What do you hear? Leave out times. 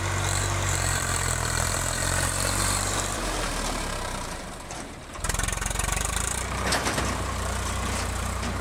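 Swaraj 4WD tractor's diesel engine running while it drags a trailer through deep mud.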